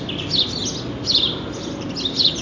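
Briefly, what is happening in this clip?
Birds chirping.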